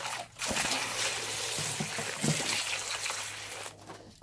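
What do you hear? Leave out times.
Liquid squirting out of a snipped latex balloon into foamy slime mix as the balloon is squeezed by hand: two long hissing gushes.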